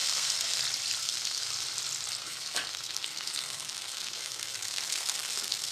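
Tamarind liquid poured into hot oil and tempering spices in an iron kadai, sizzling loudly and easing off a little as it goes on. A single light knock, likely the wooden spatula, comes about halfway through.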